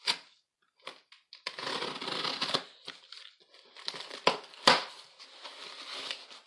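Packing tape on a cardboard shipping box being slit with a small hand cutter, with scraping, tearing and crinkling of tape and cardboard. Two sharp snaps about four and a half seconds in are the loudest sounds.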